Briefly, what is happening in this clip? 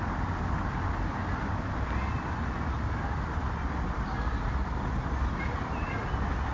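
Steady outdoor background noise.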